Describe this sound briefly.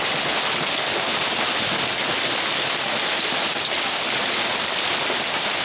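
Hail mixed with rain falling steadily on a hail-covered lawn, a dense even hiss of many small impacts as the storm eases a little.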